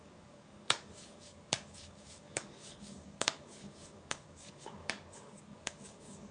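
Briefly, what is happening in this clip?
Human knuckles cracking.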